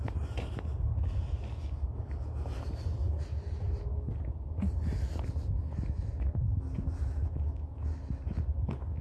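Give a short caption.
Footsteps through grass and along a dirt path, with a steady low rumble and scattered irregular knocks.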